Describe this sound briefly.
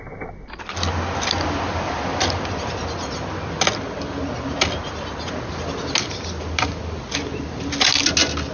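Eurasian blackbird pecking at seeds in a wooden bird feeder.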